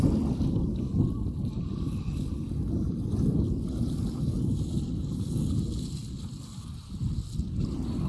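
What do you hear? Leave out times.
Wind buffeting the microphone.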